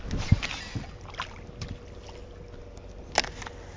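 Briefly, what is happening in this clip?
Scattered clicks and knocks from a fishing rod and baitcasting reel being handled.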